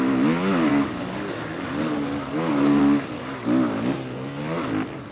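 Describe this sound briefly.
Motocross bike engine heard close from the onboard camera, revving up and down as the rider blips the throttle through deep mud ruts.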